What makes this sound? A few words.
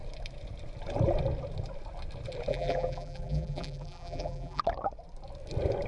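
water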